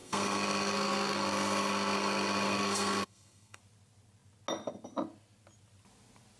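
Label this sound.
coffee machine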